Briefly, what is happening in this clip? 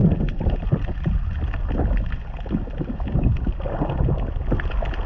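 Muffled underwater rumble and rush of water moving over an action camera's housing as a diver swims, with occasional dull knocks.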